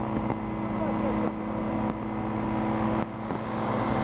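Rotax 503 two-stroke engine and propeller of a paratrike droning steadily in flight, with a few sudden dips in loudness.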